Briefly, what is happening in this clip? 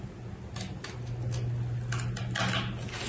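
Scissors snipping through thin cereal-box cardboard: a long run of faint, irregular snips.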